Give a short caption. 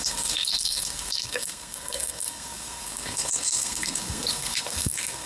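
Close-up wet, sticky squelching and crackling of a ripe, juicy mango as its skin is peeled away and the flesh is pulled apart by hand, in many small irregular clicks.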